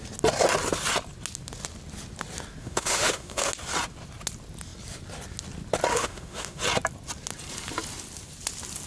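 A steel shovel scraping and digging in earth and ash beside a campfire, in several short strokes, while the wood fire crackles with sharp pops throughout.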